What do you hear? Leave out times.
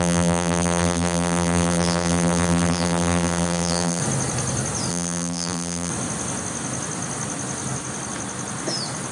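Outdoor ambience: a steady high insect drone with scattered short, falling bird chirps.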